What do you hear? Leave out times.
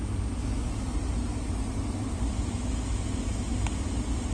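Jaguar F-TYPE's supercharged 3.0-litre V6 idling, heard from inside the cabin as a steady low rumble.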